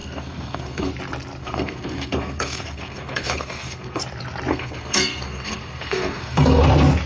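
Cooked macaroni tipped into thick tomato sauce in a metal pan and stirred with a perforated metal spoon: scattered clinks and scrapes of metal on the pan, with a louder bump about six and a half seconds in.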